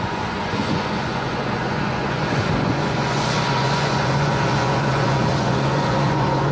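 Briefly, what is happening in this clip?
LDH-Faur diesel-hydraulic shunting locomotive's engine running under load as it hauls a train of hopper wagons, a steady drone that grows louder as it draws closer.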